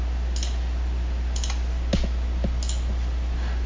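A handful of light computer mouse clicks, about five spread across the few seconds, over a steady low electrical hum.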